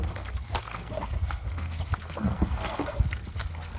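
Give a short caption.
Wind buffeting the microphone in a steady low rumble, with scattered knocks and splashes of water.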